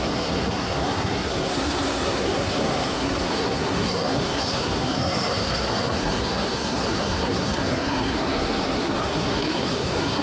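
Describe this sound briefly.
Beef steak sizzling on a fire-heated river stone: a steady hiss of fat and juices frying against the hot rock.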